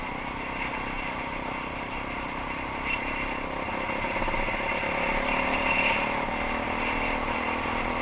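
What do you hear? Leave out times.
Suzuki DR-Z400's single-cylinder four-stroke engine running as the bike rides along a gravel road.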